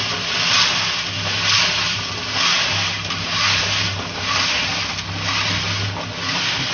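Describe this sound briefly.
Small electric cement mixer running.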